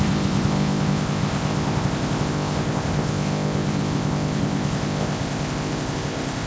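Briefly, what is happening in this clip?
Steady hiss with a low, even electrical hum: the noise floor of an old analogue recording with nothing on it.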